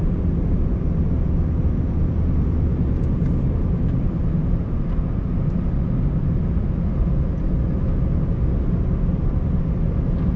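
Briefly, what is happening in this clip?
Scania 590S truck's V8 diesel engine and tyre noise heard from inside the cab: a steady low drone while driving at an even pace.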